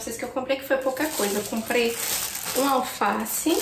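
A woman talking, with a short rustle of packaging about two seconds in.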